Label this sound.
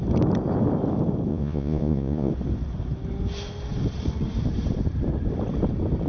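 wind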